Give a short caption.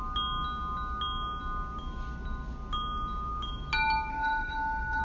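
Chimes ringing: several long, overlapping metallic tones that hang and slowly fade.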